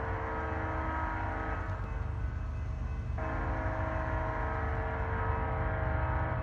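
Locomotive air horn sounding a chord of several notes from an approaching train: the end of one long blast, then a gap, then a second long blast of about three seconds beginning a little after three seconds in.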